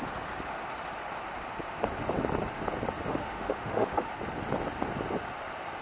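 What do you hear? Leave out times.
1979 Chevrolet C10 pickup's 350 V8 running as the truck drives past at low speed, with engine and road noise swelling louder several times.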